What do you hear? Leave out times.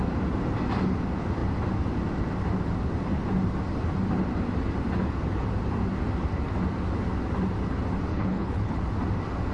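Interior of a Nishitetsu Tenjin-Ōmuta Line limited express train running along the line: a steady rumble of wheels and running gear with a low hum and a few faint clicks.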